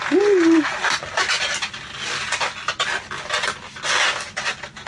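Latex 260 modelling balloons being twisted and tied by hand. A sharp high squeak comes right at the start, then a lower squeak, then scattered rubbing squeaks and small clicks of latex on latex.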